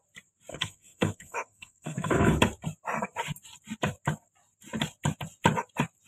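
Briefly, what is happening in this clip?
Stone roller grinding spices on a flat grinding stone (sil-batta).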